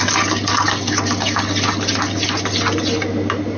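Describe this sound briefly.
Metal spoon stirring and beating a thick curd mixture in a stainless steel bowl, scraping and clinking against the metal at an irregular pace.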